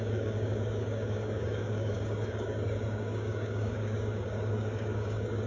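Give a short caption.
A steady low mechanical hum that runs on without a break.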